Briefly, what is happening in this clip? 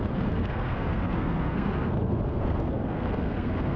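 Freefall wind rushing past a jumper-worn camera and buffeting its microphone, a loud, steady roar of air with no breaks.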